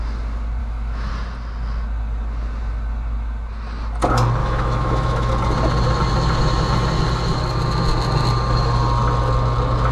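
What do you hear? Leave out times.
A metal lathe boring out a heat-treated 4140 steel part with a boring bar.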